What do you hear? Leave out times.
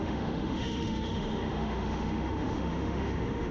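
Racing car engine running hard through a session, with its pitch drifting up and down.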